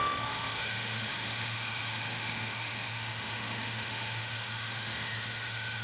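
Overhead bridge crane running as it carries a steel girder, a steady loud mechanical drone and hiss over a constant low hum. The tail of a warning horn fades out in the first second.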